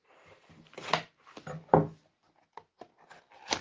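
Small cardboard box being slit open at its taped seal with a flat metal tool: paper and cardboard scraping and rustling, with a few sharp taps and knocks, the loudest about two seconds in and two more near the end.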